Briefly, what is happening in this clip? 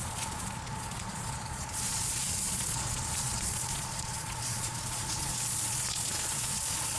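Homemade sausages brushed with melted mutton fat sizzling as they are laid one after another on a hot greased grill grate over charcoal, with scattered crackles.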